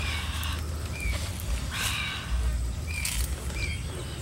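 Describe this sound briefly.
Outdoor ambience.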